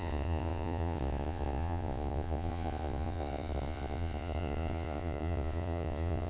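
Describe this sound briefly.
An E233-series electric train moving off along a station platform, heard from the driver's cab: the traction motors whine in several tones that slide slowly downward over a steady low rumble from the running gear.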